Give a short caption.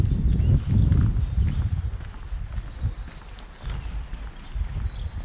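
Footsteps of someone walking while filming.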